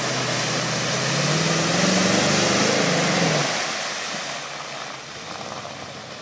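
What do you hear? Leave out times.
A Chevrolet K5 Blazer's engine revs under load as the truck plows through a water-filled mud pit, with muddy water spraying and splashing.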